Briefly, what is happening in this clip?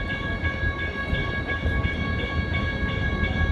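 NJ Transit Hudson-Bergen light rail car approaching and pulling into the platform with a low, uneven rumble.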